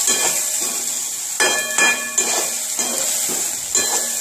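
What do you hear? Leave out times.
Chopped onion sizzling in hot oil in a kadhai while it is stirred and fried to brown.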